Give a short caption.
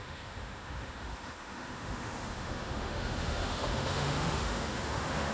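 A motor vehicle passing.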